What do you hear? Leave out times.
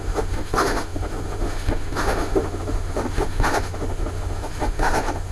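Pilot Custom 74 fountain pen's rhodium-plated 14k gold nib scratching across notebook paper in a run of quick cursive strokes, writing the same word over and over.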